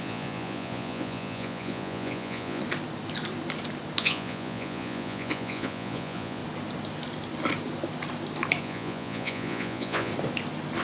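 Close-up mouth sounds of someone chewing a soft rice cake (sirutteok): faint wet smacks and clicks scattered through, over a steady low hum.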